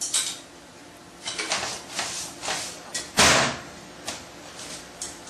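Light knocks and rustling, then one loud slam a little past halfway through, followed by a few faint clicks.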